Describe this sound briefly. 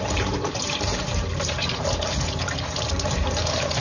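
Tap water running into a steel plate of green chillies in a stainless steel sink while hands rub and rinse them.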